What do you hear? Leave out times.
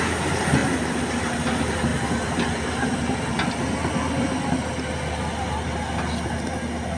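JCB tracked excavator working.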